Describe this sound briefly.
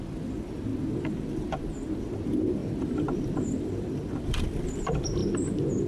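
Small songbirds at a window feeder giving faint, high chirps scattered throughout.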